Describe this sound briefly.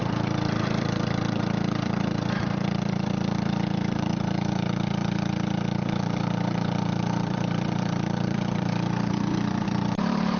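Predator 212 single-cylinder four-stroke engine with a stage 3 kit pull-started on the recoil.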